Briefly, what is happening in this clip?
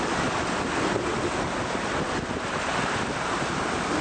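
Wind buffeting the microphone over the rush and splash of water alongside a moving boat, a steady noisy wash.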